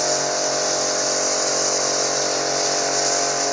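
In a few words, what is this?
pressure washer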